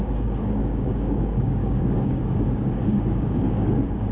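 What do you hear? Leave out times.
Running noise of a 209 series electric commuter train heard from inside motor car MoHa 208-2103: a steady low hum under rolling noise from the wheels and rails.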